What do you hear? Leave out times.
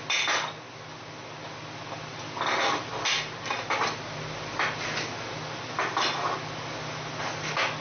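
Steel tools and bar stock clanking against a steel welding table as they are handled, picked up and set down, in irregular clusters of sharp knocks that ring briefly, over a steady low hum.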